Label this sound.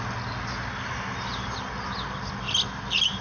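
animal call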